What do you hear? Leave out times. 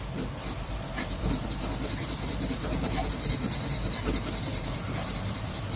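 Inktense pencil shading lightly on drawing paper.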